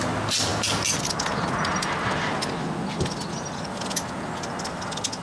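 Light metallic clicks and taps of bolts and the cover being handled while the three 8 mm bolts of a two-stroke dirt bike's upper power valve cover are undone, with a single dull knock about three seconds in.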